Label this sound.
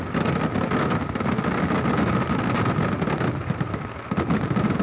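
fireworks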